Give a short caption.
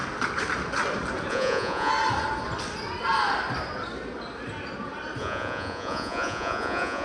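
Crowd voices and shouts in a large school gymnasium during a basketball game, with a basketball bouncing repeatedly on the hardwood court.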